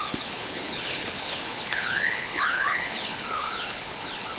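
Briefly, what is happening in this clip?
Jungle ambience: a steady high insect drone that pulses on and off, with small birds calling in quick falling chirps and a few wavy whistles.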